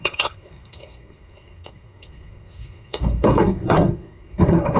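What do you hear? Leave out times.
Light clicks, clinks and plastic knocks of a small backpacking canister stove being taken from its plastic case and screwed onto a gas canister.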